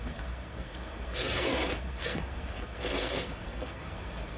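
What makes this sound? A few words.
noodle slurping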